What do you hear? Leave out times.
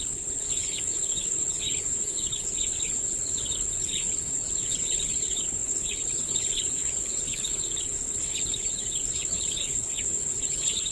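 Insects droning steadily at a high pitch in the riverside grass.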